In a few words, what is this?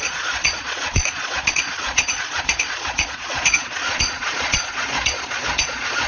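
cymbal monkey toy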